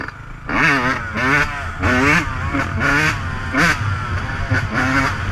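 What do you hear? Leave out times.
Dirt bike engine revving up and down again and again while riding off-road, with scattered sharp knocks.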